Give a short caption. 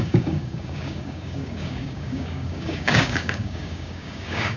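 Household items being handled and set down: a few sharp knocks.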